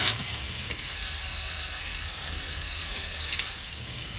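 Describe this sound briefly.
Diced onions sizzling in oil in a frying pan over medium heat, a steady frying hiss. Clusters of sharp taps of a utensil on the pan come now and then.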